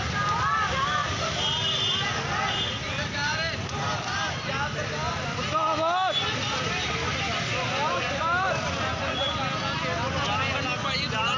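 Crowd of voices talking and calling out together over the steady rumble of street traffic and running vehicles.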